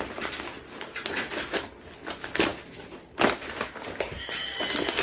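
Plastic packaging crinkling and rustling as a parcel of clothes is opened and handled, with a sharper crackle about three seconds in.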